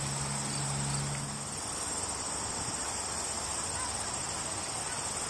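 Steady, high-pitched chorus of insects such as crickets trilling, with a low steady hum underneath that stops about one and a half seconds in.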